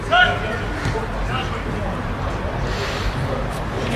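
A man's short shout about half a second in, then faint scattered voices of footballers calling on the pitch over steady open-air background noise.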